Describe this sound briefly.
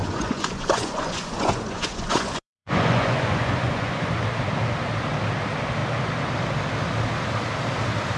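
Stream water splashing and trickling in irregular little spurts.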